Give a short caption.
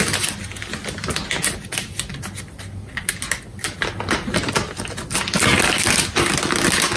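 Clear plastic bags of test leads and probe clips crinkling and rustling as they are handled and opened, with many small clicks and rattles of the plastic connectors.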